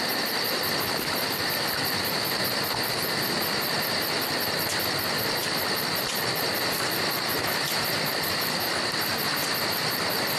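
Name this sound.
insects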